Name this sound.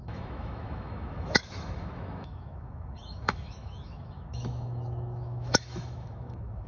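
golf club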